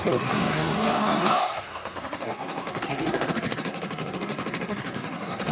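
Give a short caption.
A small engine running and revving.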